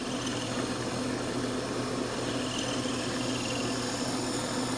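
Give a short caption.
Small wood lathe running with a turning tool cutting a spinning purpleheart pencil blank on a pen mandrel: a steady motor hum under a dense scraping hiss as the blank is turned down to the bushings.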